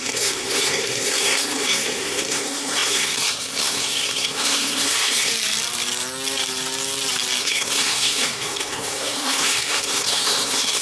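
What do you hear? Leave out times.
Small electric motor of a portable battery grass cutter whining under load, its pitch dipping and wavering as it cuts.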